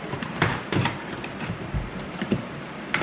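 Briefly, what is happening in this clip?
Scattered clicks and knocks of hands handling parts and tools during a kayak light install.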